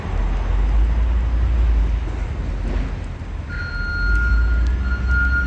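Low, steady rumble of an idling truck engine, swelling twice. A steady high-pitched tone joins about two-thirds of the way through.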